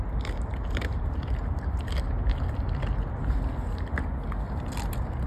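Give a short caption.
A German shepherd chewing and biting on a piece of raw chicken, giving irregular wet clicks and crunches.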